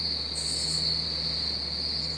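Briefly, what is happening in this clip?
Crickets chirring in a steady, unbroken high trill.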